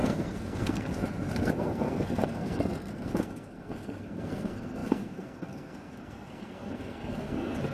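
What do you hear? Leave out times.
Street trams passing close on street track: the low hum of the motors swells and fades while the steel wheels clatter and knock over rail joints and switches.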